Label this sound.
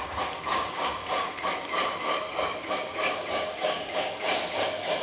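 model train sound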